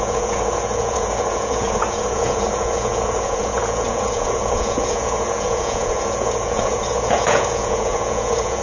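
KitchenAid Artisan stand mixer motor running with a steady hum, with a couple of brief knocks about seven seconds in.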